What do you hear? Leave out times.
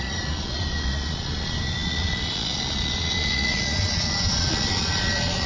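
Champ S+ micro RC airplane in flight, its small electric motor and propeller giving a steady high whine that drifts a little in pitch as it passes overhead.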